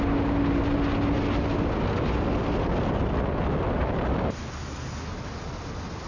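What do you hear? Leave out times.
Bass boat's outboard motor running underway, with heavy wind buffeting the microphone and water rushing past the hull.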